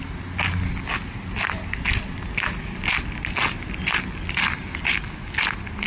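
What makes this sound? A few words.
footsteps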